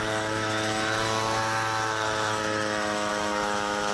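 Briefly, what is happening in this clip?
Electric 2215 outrunner motor and propeller of a Skywalker Eaglewing flying wing, recorded on board.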